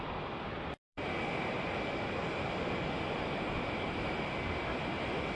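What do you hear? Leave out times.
Jet airliners taxiing.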